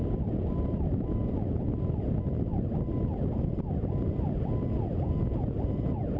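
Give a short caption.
Fire truck on an emergency run: heavy wind and road noise on the cab-mounted camera.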